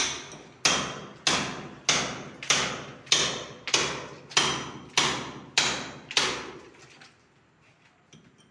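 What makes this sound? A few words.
hammer and chisel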